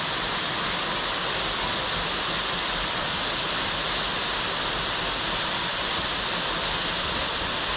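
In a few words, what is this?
waterfall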